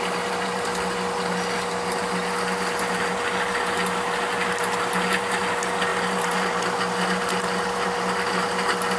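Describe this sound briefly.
Steady machine-like hum with a constant mid-pitched tone and a hiss, unchanging throughout.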